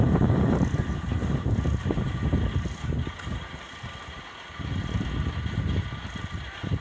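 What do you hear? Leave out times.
Small narrow-gauge steam locomotive pulling away with a carriage.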